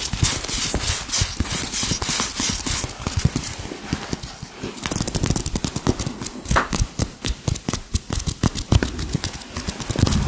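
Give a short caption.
Close-miked ASMR hand and mouth sounds: a dense run of quick crackling clicks and rustles as hands flutter, rub and cup over the mouth right at the microphone.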